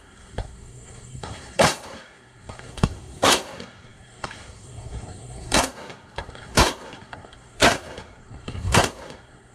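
Rifle shots fired one at a time, about seven in all, spaced one to two seconds apart, each sharp and loud, with fainter knocks between them.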